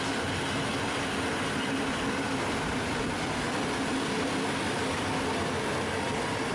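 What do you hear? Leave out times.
Train running through the station with a loud, steady rumble.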